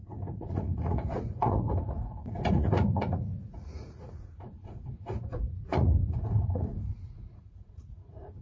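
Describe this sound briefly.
Spare-tire lowering rod, a two-piece metal extension, knocking and scraping against the spare-tire hoist as it is worked onto the hoist's shaft end. It is a string of irregular clunks and clicks.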